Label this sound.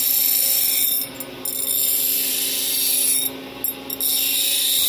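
bench grinder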